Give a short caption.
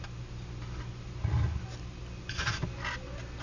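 A large one-piece plastic scale-model fuselage part being handled, turned and set down.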